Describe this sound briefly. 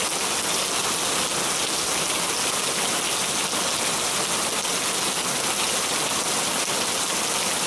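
Steady rain falling, a dense even hiss of drops with a few slightly louder single drop taps.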